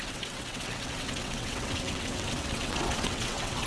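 Water splashing and sloshing as a swimmer ducks under the surface, a steady crackling patter of water.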